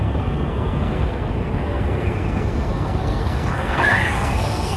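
Small motor whine of a radio-controlled toy motorcycle, faint at first, then briefly louder as it passes close about four seconds in, over a steady low background rumble.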